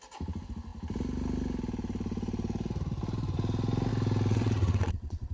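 Royal Enfield Himalayan's single-cylinder engine running with a steady, even thumping beat. It comes up about a second in, holds under throttle, and eases back near the end.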